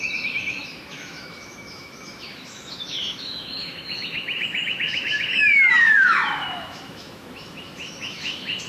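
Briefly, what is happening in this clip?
Birds calling in a garden.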